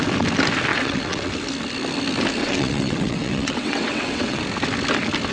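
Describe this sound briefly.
Mountain bike riding fast on dry dirt singletrack: a steady rush of knobby tyres on dirt and dry leaves, with scattered clicks and rattles from the bike over bumps.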